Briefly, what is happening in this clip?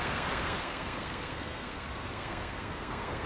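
Sea waves breaking and washing up on the shore.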